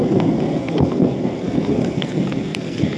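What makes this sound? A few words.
thunder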